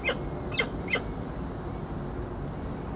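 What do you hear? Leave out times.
Peregrine falcons at the nest during a feeding: a few short, sharp chirps, in ones and quick pairs, over a steady low rumble.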